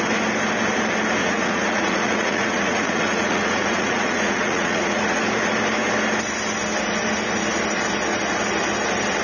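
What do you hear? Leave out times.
Large band sawmill running steadily, its blade sawing lengthwise through a big log, with a constant motor hum under the cutting noise.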